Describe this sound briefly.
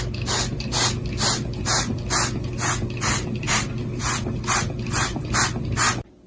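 Plastic trigger spray bottle misting water over potting soil.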